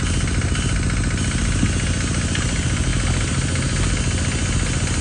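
A small engine running steadily, with a rapid, even beat and a low hum.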